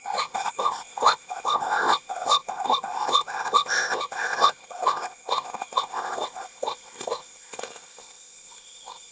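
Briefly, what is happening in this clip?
White-breasted waterhens calling: a long run of repeated short 'ruak' notes.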